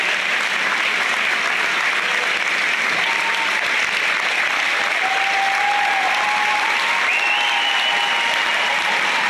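Large audience applauding steadily, a continuous wash of clapping that holds an even level throughout.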